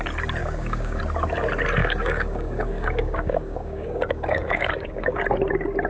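Underwater water noise on a diver's camera: dense crackling, clicking and bubbling as the spearfisher kicks up toward the surface, easing off about six seconds in as he reaches it.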